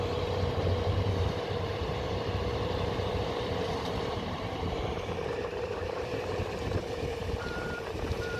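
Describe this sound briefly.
Heavy diesel engines of a Komatsu HD405 dump truck and a Cat 374F excavator running.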